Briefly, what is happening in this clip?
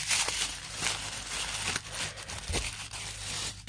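White tissue paper crinkling and rustling in the hand as a small tumbled stone is unwrapped from it, with many small crackles.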